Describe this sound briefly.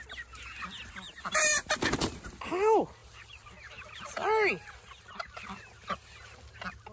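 A flock of backyard chickens clucking steadily.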